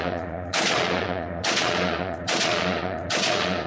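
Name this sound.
rifle gunshots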